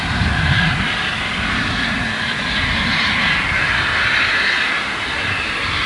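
Steam locomotive hauling its train away into the distance: its exhaust and running heard as a steady, far-off rushing sound that swells and fades slightly.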